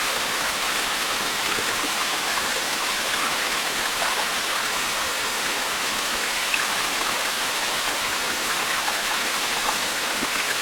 Sound effects > Natural elements and explosions
Forest creek
A small creek of flowing water in the middle of a forest
flowing, river, stream